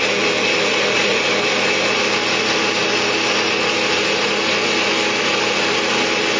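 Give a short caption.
Nutri-Blast personal blender motor switching on and running steadily as its cup is pressed down, its blades chopping banana and fruit into a smoothie.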